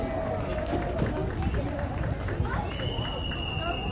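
Audience voices under a tent, with a quick run of sharp taps in the middle. A steady high tone starts about three seconds in and holds for just over a second.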